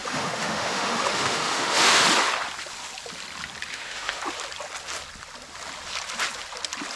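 Small waves lapping at a pebble shoreline, with one louder wash of water over the stones about one and a half seconds in, followed by faint scattered clicks.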